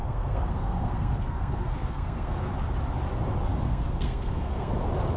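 Steady wind rumble on a bike-mounted GoPro's microphone while cycling, mixed with traffic noise from the adjacent highway.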